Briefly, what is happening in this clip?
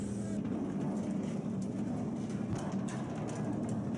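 Heavy diesel machinery running steadily as the cargo ship's crane hoists a forklift.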